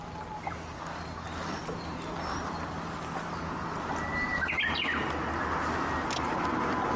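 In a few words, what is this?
bird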